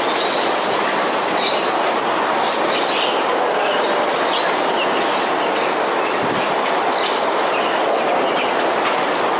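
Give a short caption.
Outdoor evening ambience: a steady high-pitched insect drone with short bird chirps scattered throughout, over a steady background noise.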